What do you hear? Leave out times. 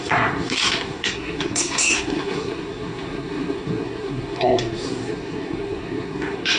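Scattered light clicks, clinks and rustles of storage-shelf parts and a paper instruction sheet being handled.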